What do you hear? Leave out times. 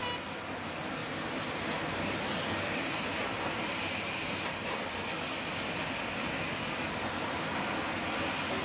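Caterpillar 385C excavator's diesel engine running steadily as the machine dumps a bucket of dirt into a dump truck and swings back into the pit to dig. A few sharp knocks stand out now and then.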